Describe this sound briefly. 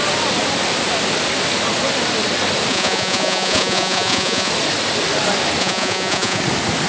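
Loud, steady rush of muddy floodwater tumbling through the overflow channel of a lake that is full and spilling over its weir.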